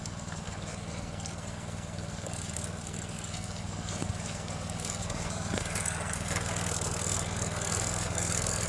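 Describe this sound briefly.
Yanmar AP4 walk-behind rice transplanter's engine running steadily while the machine plants rice seedlings in a flooded paddy.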